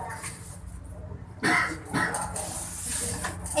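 Indistinct voices murmuring in a small room, with a sudden louder burst about one and a half seconds in. A waiter's spoken 'enjoy' comes at the very end.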